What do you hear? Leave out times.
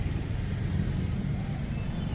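Slow-moving street traffic of cars and motor scooters passing close by, a steady low engine rumble.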